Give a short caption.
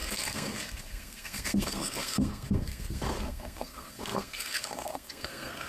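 Light knocks and rubs as a split birch log is handled and set on the saw.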